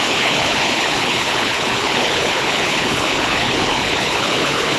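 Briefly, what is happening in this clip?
Steady rain falling on trees and bushes, an even hiss.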